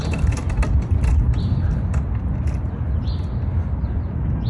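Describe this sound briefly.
Outdoor ambience.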